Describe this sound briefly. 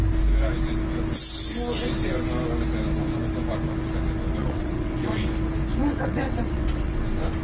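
Solaris Trollino II 15 AC trolleybus heard from inside, its electric traction motor whining up in pitch as it pulls away and falling as it slows, over a steady hum.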